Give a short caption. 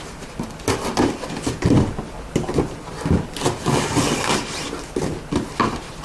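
Cardboard boxes being handled: scattered knocks, taps and scrapes of cardboard.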